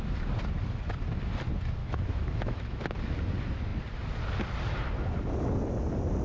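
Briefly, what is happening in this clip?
Wind buffeting the microphone as a heavy, steady low rumble.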